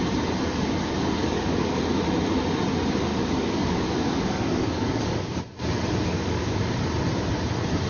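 Circle feeder running steadily as it discharges broken corn, the grain pouring from its outlet into a steel bowl, an even mechanical hum with hiss. The sound briefly drops out about five and a half seconds in.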